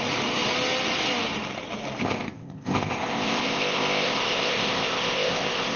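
Electric countertop blender running, grinding a thick paste of shallots, garlic, turmeric, candlenut and red chili with a little oil. It stops briefly at about two seconds in, then starts again and runs on.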